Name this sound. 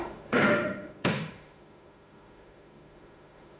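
scissors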